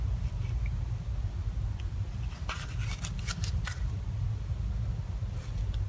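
A few faint, sharp metallic clicks as an engine piston is handled and turned over in gloved hands, over a low steady hum.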